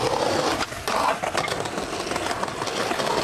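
Skateboard wheels rolling over concrete pavement, with a few sharp clacks of the board about half a second in.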